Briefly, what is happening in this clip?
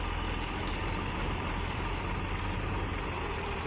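Diesel tractor engines running steadily close by.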